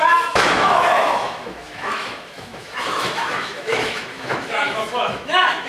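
A single heavy slam of a wrestler's body hitting the wrestling ring's canvas just under half a second in, echoing in the hall, with people's voices before and after it.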